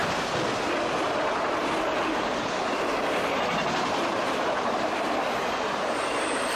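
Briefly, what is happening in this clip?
Freight cars of a passing freight train rolling by close at hand: a steady, loud rumble and clatter of steel wheels on the rails.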